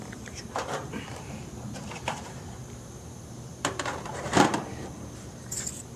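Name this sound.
foil pan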